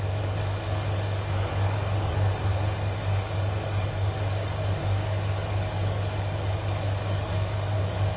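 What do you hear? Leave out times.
A steady low hum with a faint hiss above it, unchanging throughout.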